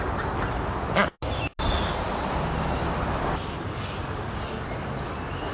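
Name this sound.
duck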